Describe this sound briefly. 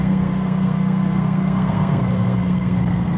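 A vehicle engine running with a steady low drone.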